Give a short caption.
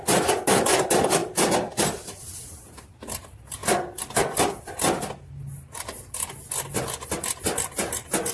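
Socket ratchet wrench clicking in irregular runs of quick strokes, with small metal knocks, as it works the 13 mm bolts that hold a top-load washer's transmission.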